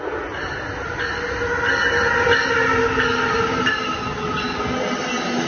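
Amtrak Northeast Regional passenger train approaching and rushing past at speed. The rumble of its cars grows louder from about one and a half seconds in, with several steady tones held over it.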